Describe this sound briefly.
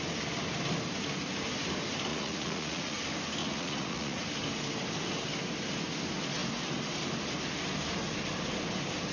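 Bano Premac 22-70 Hydro single-shaft shredder running as it shreds copper transformer coils.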